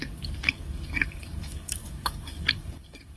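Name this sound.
bread bun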